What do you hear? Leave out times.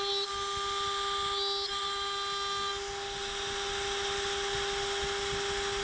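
The 10 hp HSD spindle of a CNC router whines at a steady pitch while its spiral end mill cuts 6061-T6 aluminium under oil mist.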